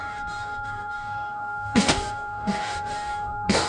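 A steady high two-note tone drone over a low hiss, broken by two sharp sudden sounds, one about two seconds in and one near the end, with a softer one between them.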